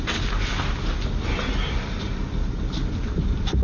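Low, steady room noise with a short click about a quarter second in and a loud, dull thump near the end.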